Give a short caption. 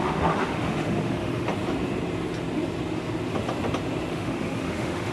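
A tipper truck's diesel engine running steadily while its bed is raised, with a few faint knocks of stones sliding out of the tipping body.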